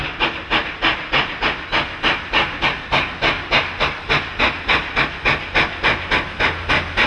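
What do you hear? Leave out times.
Exhaust beats of NSW C38 class streamlined Pacific steam locomotive 3801 hauling its train.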